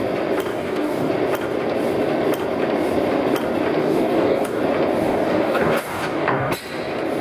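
Old Tangye stationary petroleum engine running steadily. Its valve gear and side shaft make a rhythmic mechanical clatter, with a sharper click about once a second and a brief dip about six seconds in.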